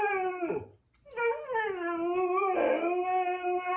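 Siberian husky howling. One howl trails off under a second in; after a short break a long, steady howl begins, roughens briefly in the middle, and carries on past the end.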